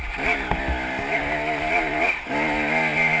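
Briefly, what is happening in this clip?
Dirt bike engine revving hard under load on a hill climb, its pitch rising and falling with the throttle.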